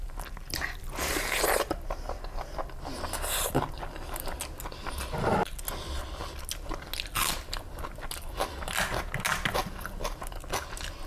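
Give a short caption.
Close-miked chewing and biting of handfuls of rice and curry eaten by hand, a dense, irregular run of sharp wet clicks.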